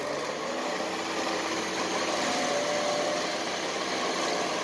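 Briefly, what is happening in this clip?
Vermeer stump grinder running under load, its cutter wheel grinding into a stump and throwing wood chips.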